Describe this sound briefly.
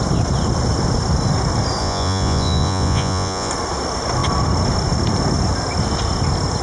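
Outdoor ambience: a steady high insect drone over a low rumble, with a few short high chirps scattered through it.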